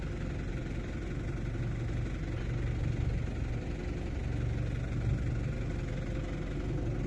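An engine idling steadily, a low hum that holds one pitch.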